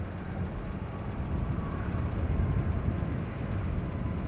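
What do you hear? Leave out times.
Airbus A330-300 airliner on final approach, its two Rolls-Royce Trent 700 turbofans running at approach power.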